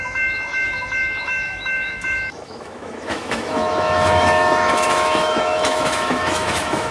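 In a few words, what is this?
train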